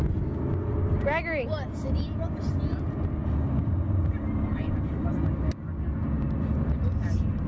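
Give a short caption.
Road noise inside a moving car's cabin.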